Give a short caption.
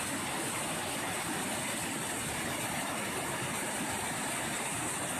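Waterfall running at full spring snowmelt flow: a loud, steady rush of churning whitewater.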